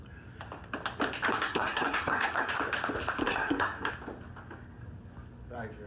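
A small audience clapping by hand, starting about half a second in and dying away over the next three seconds or so.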